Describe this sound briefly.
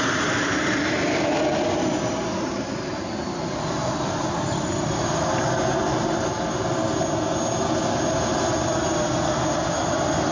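JetCat P-180 model jet turbine in a Sebart Avanti S RC jet running as the model taxis, a high whine over the steady rush of its exhaust. The whine rises and falls several times with the throttle.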